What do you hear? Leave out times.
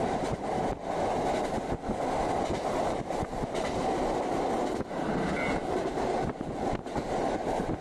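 Diesel railcar running at speed, heard from inside the car: a steady engine and rolling noise with wheels clicking over the rails.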